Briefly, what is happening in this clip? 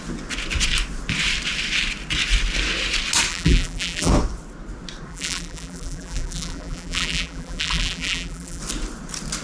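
Hands working with craft materials: irregular rustling, crinkling and tearing, with scattered sharp clicks.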